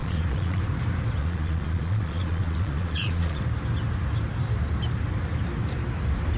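Steady low outdoor rumble, with one brief, faint high peep from the young hens in the pen about three seconds in.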